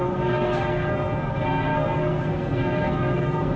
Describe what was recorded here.
yard ambience at Gospejna ulica, bells from the nearby church at noon, hum of many aircons, (SD702 Audio Technica BP4025)